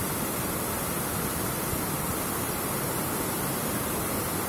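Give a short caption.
Steady rush of water from a stream cascading over rocks, with a waterfall behind, as an even, unbroken hiss.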